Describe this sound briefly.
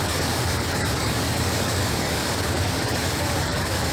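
Steady, loud rush of a fast boat's churning white wake water, with a low steady drone underneath.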